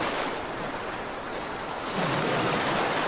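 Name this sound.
ocean waves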